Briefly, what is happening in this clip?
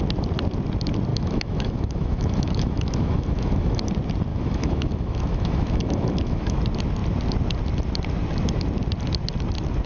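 Steady rush of wind on the microphone of a bike-mounted camera riding at road speed in the rain, with many short, sharp ticks of raindrops striking the camera.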